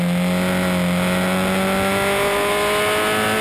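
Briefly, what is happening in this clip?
On-board sound of a Swift SC92 Formula Ford 1600 race car's four-cylinder Ford Kent engine at racing speed. It holds a high, steady note.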